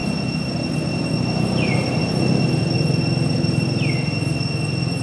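Steady high-pitched drone of insects, with a short falling chirp about every two seconds, three times.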